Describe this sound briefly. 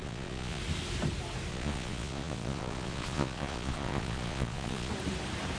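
A motorboat's engine running steadily as the boat moves through floating ice, with wind buffeting the microphone; the rushing noise drops away briefly several times.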